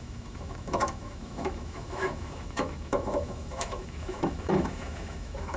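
Light metallic clicks and taps from a steel microwave door torsion spring being worked into the door hinge. One much louder, sharp click comes about three-quarters of the way through.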